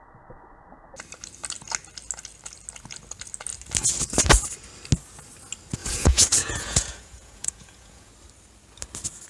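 A cat lapping water from a stainless steel bowl: irregular sharp clicks and small splashes, with louder clusters about three and a half and six seconds in.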